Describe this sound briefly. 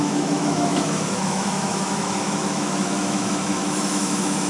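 Automatic tunnel car wash heard from inside the car: a steady machinery hum with water spray hissing against the body and windows, the spray swelling and fading several times.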